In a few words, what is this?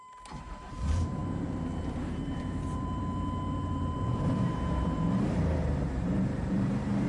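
truck engine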